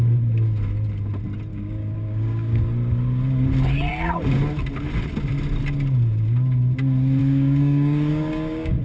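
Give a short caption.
Car engine heard from inside the cabin, revving up and easing off as the car is driven hard on a dirt track.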